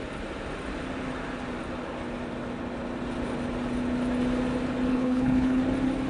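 BMW E92 M3's 4.0-litre V8 through the M Performance Inconel exhaust, running at a steady road speed: one steady exhaust note that slowly rises in pitch and gets louder toward the end as the car picks up speed, under constant wind and road noise.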